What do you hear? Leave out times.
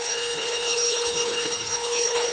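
An electric power tool's motor running steadily with a high whine.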